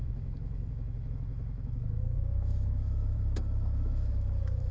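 Small outboard motor pushing an aluminium jon boat under way, a steady low rumble that grows louder from about two seconds in with a faint whine over it, and one sharp click about halfway through.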